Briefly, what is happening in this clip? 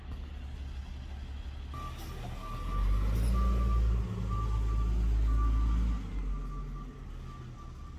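Front-loader garbage truck's engine running and revving up in three loud surges as it moves off, its pitch rising and falling.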